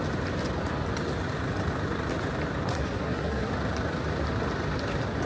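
Steady rumble of city street traffic, with faint scattered clicks and ticks over it.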